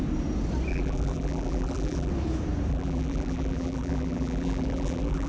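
City street traffic: a steady, loud rumble of vehicles, with one engine's drone that dips slightly in pitch partway through.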